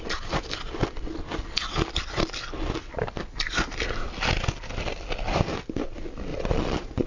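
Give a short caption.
Ice coated in matcha powder being bitten and crunched between the teeth: a dense, continuous run of sharp cracking and chewing.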